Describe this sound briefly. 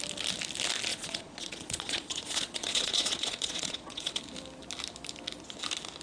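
Plastic packaging crinkling and rustling as it is handled, a steady stream of sharp crackles throughout.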